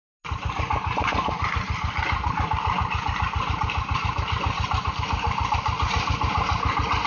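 Mini corn harvester's small engine running steadily as it cuts through standing corn, with a fast, even pulse.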